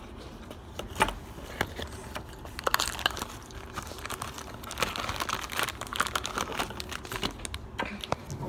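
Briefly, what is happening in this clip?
Unboxing a die-cast toy truck by hand: a cardboard box and its plastic wrapper being opened and handled. Scattered sharp clicks and taps, with several stretches of crinkling plastic.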